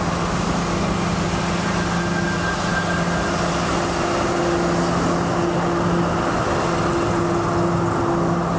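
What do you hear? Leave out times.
Staten Island Railway LaserTrain passing at speed: the diesel engines of its Brookville BL20G locomotives droning steadily with the rumble of steel wheels on the rails.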